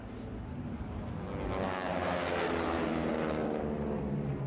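A powered aircraft flying past overhead: its engine sound swells from about a second in, is loudest in the middle, and drops in pitch as it passes and fades away.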